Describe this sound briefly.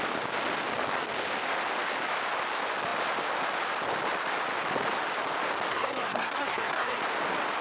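Steady loud rush of wind and road noise from a Scania G420 truck on the move, heard from its cab.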